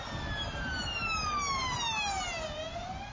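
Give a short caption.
Emergency vehicle siren wailing.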